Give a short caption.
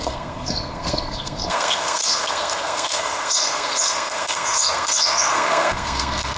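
Cleaver chopping bamboo shoot strips on a wooden cutting board: a dozen or so sharp knocks at uneven intervals.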